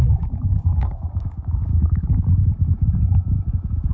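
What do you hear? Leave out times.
Moving water, gurgling and sloshing.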